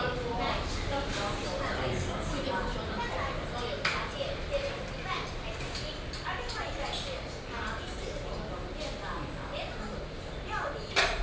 廟口牛肉麵, Xihu Township - In the beef noodle shop
In the beef noodle shop, Traffic sound